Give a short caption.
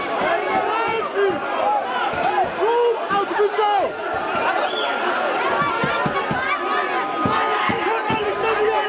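Large crowd of men shouting and yelling at once, many voices overlapping in a dense, loud din with a few shrill cries above it.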